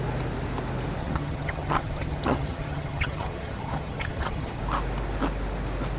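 Crisp snapping and crunching close to the microphone, a string of sharp cracks with the loudest about two seconds in, as fresh green vegetable stems are broken and crunchy food is eaten.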